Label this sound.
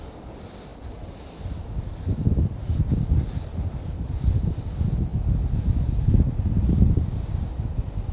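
wind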